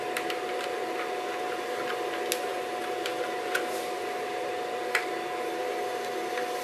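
Light, scattered clicks and taps of fingers handling the plastic body of a DJI FPV drone as parts are fitted back on, about five in all, over a faint steady hum.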